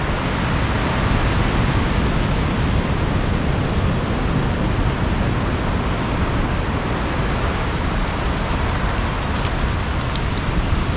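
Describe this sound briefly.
Wind buffeting the microphone outdoors: a steady low rumble.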